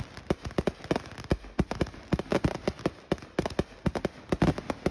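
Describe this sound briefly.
Consumer firework cake firing in a rapid barrage.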